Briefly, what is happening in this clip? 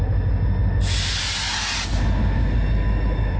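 Diesel locomotive running with a low, pulsing engine rumble and thin high whining tones that waver slowly in pitch.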